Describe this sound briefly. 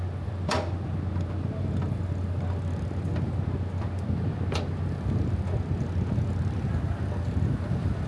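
A steady low hum with a few sharp clicks or knocks over it.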